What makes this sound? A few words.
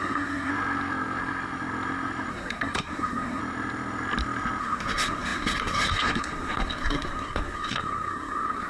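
ATV engine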